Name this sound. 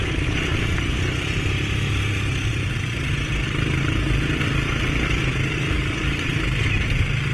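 ATV engine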